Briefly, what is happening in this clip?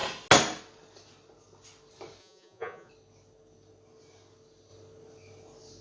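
A wooden spoon stirring cream in a stainless steel saucepan, knocking against the pot several times.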